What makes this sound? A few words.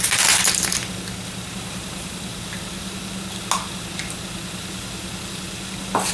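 foil wrapper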